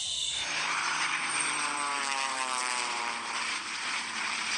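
Propeller biplanes flying low past, their piston engines droning with a pitch that falls steadily as they go by.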